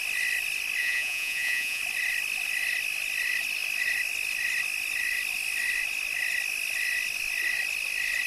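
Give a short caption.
Night-time chorus of calling insects and frogs.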